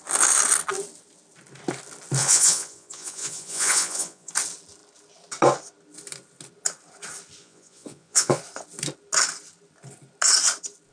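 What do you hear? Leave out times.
Silicone spatula mixing milk-soaked bread cubes into beaten eggs in a bowl: a string of separate wet squelches, scrapes and knocks against the bowl. Later the mixture is worked in a frying pan.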